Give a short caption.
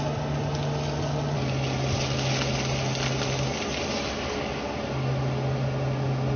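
Food sizzling steadily in a hot frying pan.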